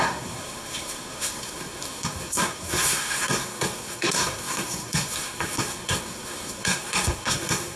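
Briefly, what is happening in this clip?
Plastic rice paddle tapping and scraping against a ceramic bowl as fried rice is pressed and packed into it: a string of light, uneven clicks.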